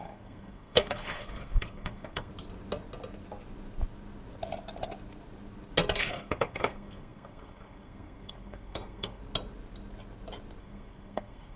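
Wire-mesh strainer knocking and scraping against the inside of a stainless steel pot while boiled chillies and onions are scooped out of the water: scattered light clinks, with the loudest run of scrapes about five and a half seconds in.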